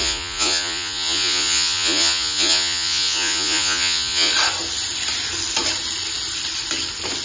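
Chopped tomatoes and masala sizzling in hot oil in a kadhai, stirred with a flat steel spatula that scrapes the pan and knocks against it in several sharp clicks.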